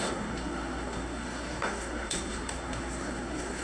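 A metal fork scraping strands from a cooked spaghetti squash half, a quiet scratching with two light metal clicks about two seconds in.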